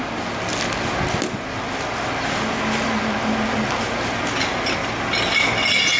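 Steady background noise with a sharp click about a second in, then a loud, high-pitched squeal of several tones together near the end, lasting about a second and a half.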